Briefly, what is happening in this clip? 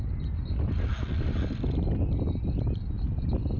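Spinning reel's drag buzzing and gears clicking in repeated bursts while a large fish is fought on a heavily bent rod.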